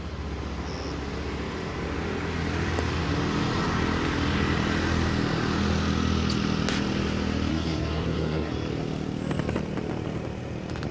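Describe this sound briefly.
A motorcycle passing.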